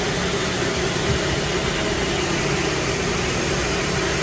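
Steady jet aircraft noise: a constant rush with a low hum and a thin high whine over it.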